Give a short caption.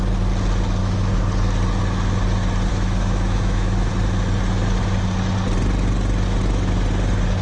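Engines running steadily without a break: an old tractor pulling a sickle-bar hay mower, with a minibike following close behind.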